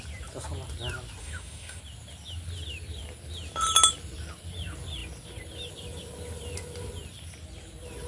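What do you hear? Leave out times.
Chickens nearby.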